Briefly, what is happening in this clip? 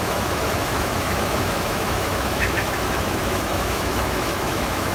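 Water pouring over a low canal weir, a steady, even rush of white water.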